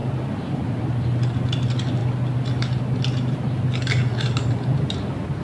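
Thin metal of an empty tin can being worked by hand, giving irregular small sharp clicks and crinkles, thickest about three and a half seconds in, over a steady low hum.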